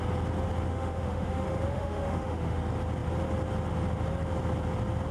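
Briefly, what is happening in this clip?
1958 Cessna 172's Continental O-300 six-cylinder engine and propeller droning steadily, heard inside the cabin on landing approach, with much of the propeller noise filtered out.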